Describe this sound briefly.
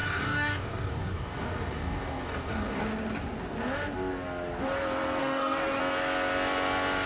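Jaguar XJS V12 race engine heard from inside the cockpit, held at high revs under load.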